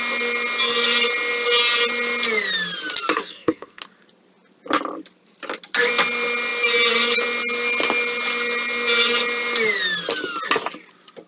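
Table saw running with a steady whine, switched off and spinning down about two and a half seconds in. A few knocks of the plywood and sled being handled follow, then the saw starts again about five and a half seconds in, runs, and spins down once more near the end, with more knocks after.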